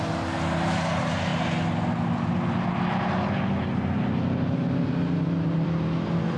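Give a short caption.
Nissan S15 Silvia's SR20 four-cylinder engine being driven hard, its revs climbing and dropping repeatedly through acceleration, shifts and braking, with tyres squealing in stretches through the corners.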